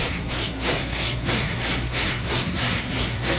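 Bellows breathing ('fanning the fire'): rapid, forceful breaths pumped in and out in an even rhythm of about four a second.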